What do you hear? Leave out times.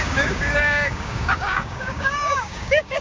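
Car driving on a wet road, heard from inside the cabin: engine and tyre noise.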